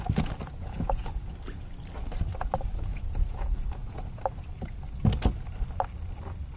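Scattered light knocks and taps on a plastic sit-on-top kayak as gear is handled aboard, over a low steady rumble; the loudest knocks come about five to five and a half seconds in.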